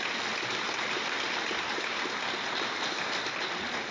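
Audience applauding steadily: many hands clapping.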